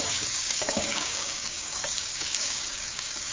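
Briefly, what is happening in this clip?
Sliced potatoes and red onion sizzling in hot oil in a skillet, with a plastic spatula stirring and turning them, scraping and tapping the pan now and then.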